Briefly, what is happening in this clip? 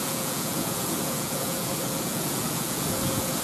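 Wheat grain pouring in a steady rushing hiss from the tailgate of a tipping grain trailer onto a concrete intake pad, with a tractor engine running beneath it.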